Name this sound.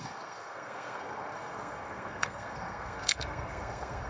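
air rifle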